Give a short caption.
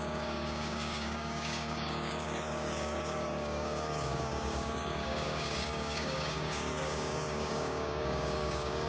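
A 42cc brush cutter's engine running steadily at high speed as its short metal blade cuts low lawn grass.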